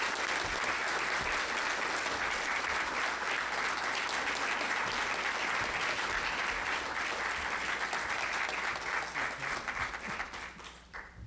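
An audience applauding steadily, the clapping thinning out and stopping about a second before the end.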